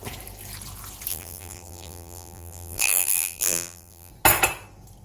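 Chicken stock poured from a small jug into a casserole pot, a faint soft pour, then three sharp clinks of cutlery and crockery about three, three and a half and four and a half seconds in.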